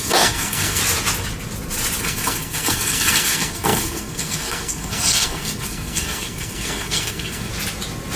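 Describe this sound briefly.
Trading cards and plastic soft sleeves being handled, giving light clicks and rustling.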